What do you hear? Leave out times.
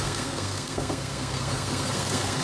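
Chopped onions and green chillies frying in olive oil in a pan: a steady sizzle, with a wooden spatula stirring through them and a couple of light knocks.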